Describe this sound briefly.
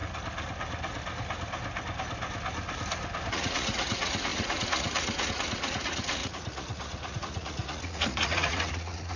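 Công nông three-wheeled dump truck's diesel engine running at a steady idle, with a rapid knocking beat and its belt drive turning.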